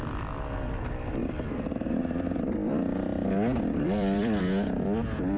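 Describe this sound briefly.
Enduro dirt bike engine revving up and down over and over, its pitch swinging quickly with the throttle, over a constant low rumble.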